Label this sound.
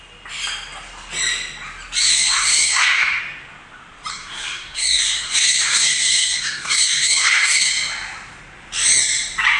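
parrot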